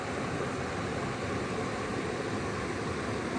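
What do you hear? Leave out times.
Steady rushing of river water flowing over rocks, an even hiss that does not change.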